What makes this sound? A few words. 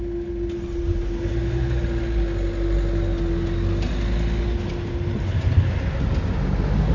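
vehicle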